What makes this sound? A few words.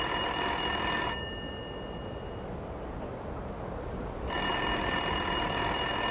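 telephone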